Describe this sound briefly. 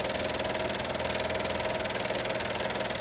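Film projector running: a steady mechanical whir with a constant tone, unchanging throughout.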